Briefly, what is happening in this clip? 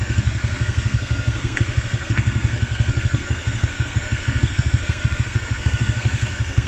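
Motorcycle engine idling steadily, with a fast, even low pulse that does not change.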